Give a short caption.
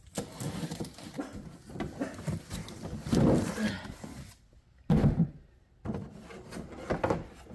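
Cardboard packaging being handled as a large Starlink box is opened.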